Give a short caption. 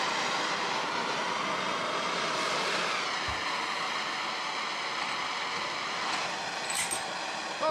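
Handheld gas blowtorch burning with a steady hiss, heating a bearing's inner race so it expands enough to slide onto an axle half shaft.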